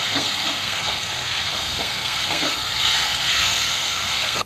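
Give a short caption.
Onions and tomatoes frying in an open nonstick kadai with a steady sizzle while a spatula stirs and scrapes them round the pan, as the onion-tomato base is sautéed soft.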